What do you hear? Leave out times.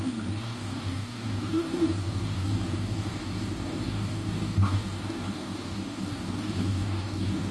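Flsun V400 delta 3D printer printing: its stepper motors whir in tones that keep gliding up and down as the print head moves, over a steady hum.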